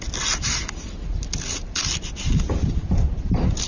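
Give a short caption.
Knife slicing a green bell pepper on a wooden stump: crisp cuts in several short runs, each a quick series of clicks.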